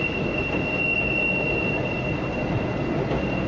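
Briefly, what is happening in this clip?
Bernese Oberland Railway mountain train rolling along a curve, its wheels squealing in long, steady high-pitched tones over the rumble of the running gear.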